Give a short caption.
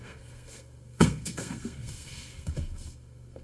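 Shrink-wrapped trading card boxes and their cardboard case being handled and set down on a table: several sharp knocks, with soft rustling and scraping of cardboard and plastic wrap between them.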